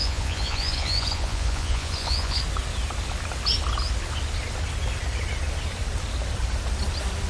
Bird 3+Stream
Stereo recording in a farm on iPhone SE with Zoom iQ5 and HandyRec. App.
ambience, farm, field-recording, hong-kong, nature